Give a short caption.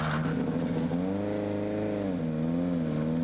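Ford RS200 Group B rally car's turbocharged four-cylinder engine being revved over and over.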